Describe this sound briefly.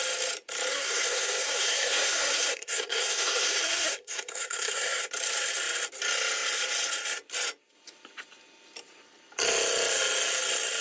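A turning tool cutting into a spinning eucalyptus burl blank on a wood lathe: a loud, rough scraping hiss of wood being cut away.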